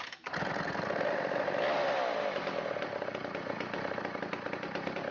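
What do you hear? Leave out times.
McCulloch 797 chainsaw, a 123 cc two-stroke, just started.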